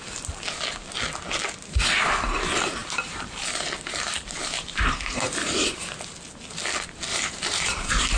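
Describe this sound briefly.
Silicone spatula mixing cocoa and flour into wet ingredients in a glass bowl to make a thick chocolate batter: soft, irregular scraping and crunching strokes, with a few louder knocks.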